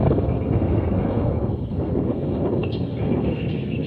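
Wind buffeting the microphone: a loud, dense, fluttering rumble. A faint high chirp comes about three seconds in.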